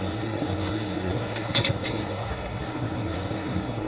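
Soviet T-40 tractor's diesel engine running steadily, with a brief metallic clink near the middle.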